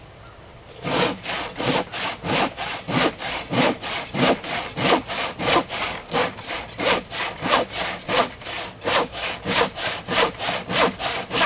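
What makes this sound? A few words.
hand saw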